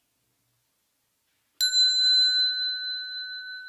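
A small Buddhist hand bell struck once with a thin striker, a little under two seconds in: a clear, pure bell tone with a higher overtone that rings on and slowly fades.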